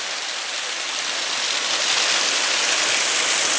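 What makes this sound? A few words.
waterfall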